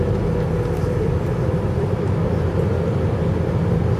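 Cabin noise of an airliner in flight: a steady low drone of engines and airflow with a constant hum, stopping abruptly just before the end.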